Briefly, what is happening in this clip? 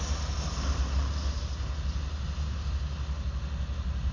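John Deere 4855 tractor's turbocharged six-cylinder diesel running steadily under load while its grain cart's auger unloads grain.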